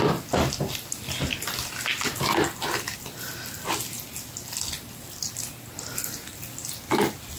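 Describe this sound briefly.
Hands squeezing and kneading wet homemade glue-and-liquid-starch slime in a plastic bowl: a few short, sticky squelches.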